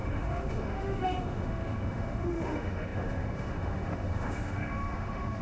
Ascoli Piceno AP, Italia - wld - via del Trivio
Edirol R-09HR